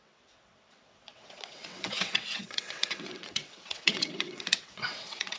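Handling noise from a Klein Tools clamp meter and its test leads being picked up and moved. A near-silent start gives way, about one and a half seconds in, to a run of small clicks and rattles.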